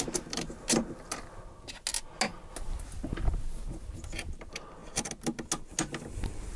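3D-printed plastic parts being handled and fitted together on a printer's carriage by hand: irregular sharp clicks, taps and light rattles of plastic against plastic and metal.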